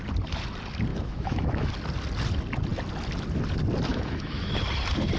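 Kayak paddle strokes dipping and splashing in sea water, a louder splash every second or so, with wind rumbling on the microphone.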